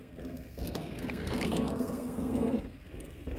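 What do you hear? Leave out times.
Dirt-jump mountain bike rolling in over packed dirt, knobby tyres rumbling and the rear hub's freewheel ratchet buzzing as the rider coasts toward the jump.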